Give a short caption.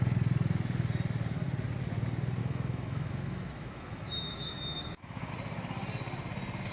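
A motor vehicle engine running close by, a low rumble with fast even pulses, mixed with street traffic.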